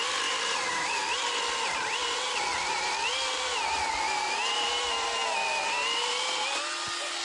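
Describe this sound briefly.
Cordless electric chainsaw cutting through a log.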